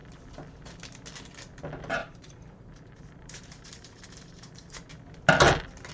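Trading cards being handled at a desk: clusters of soft clicking and rustling, with a brief loud rustle or knock about five and a half seconds in.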